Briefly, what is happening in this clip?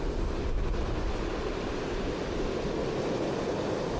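Sea surf breaking onto a pebble beach.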